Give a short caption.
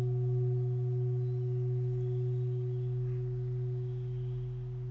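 Large singing bowl, tuned to the first Schumann frequency, ringing on with a deep low hum and a few fainter higher tones. The sound slowly dies away.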